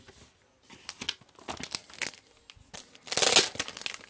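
Hands handling a book and its packaging: scattered light taps and rustles, then a loud crinkling of packaging a little over three seconds in.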